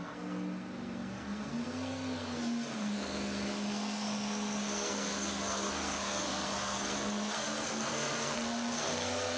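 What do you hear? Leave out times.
Turbocharged 4.8-litre LS V8 with a GT45-type turbo running on an engine dyno.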